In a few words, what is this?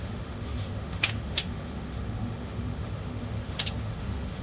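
seedling plug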